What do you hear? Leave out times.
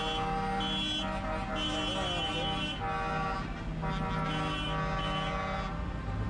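Lorries in a convoy sounding multi-tone air horns in several long blasts, one after another, over the sound of diesel engines driving past.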